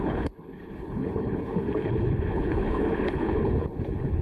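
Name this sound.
water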